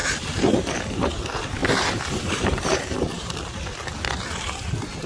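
Ice skate blades scraping and gliding on outdoor ice in uneven strides, a rough stroke every half second or so, over a low rumble of wind on the microphone.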